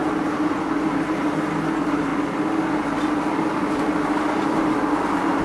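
Model railway train running on the layout: a steady electric motor hum with the rumble of its wheels on the track.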